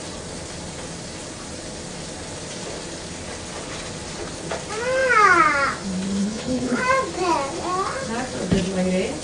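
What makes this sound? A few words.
vocal calls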